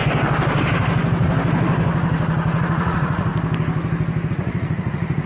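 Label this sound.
motorcycle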